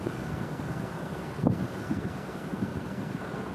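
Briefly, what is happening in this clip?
Motor cruiser under way: a steady engine hum under the rush of water and wind buffeting the microphone, with a faint steady whine above.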